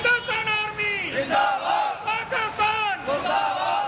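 A crowd of men shouting protest slogans together, one loud shout after another.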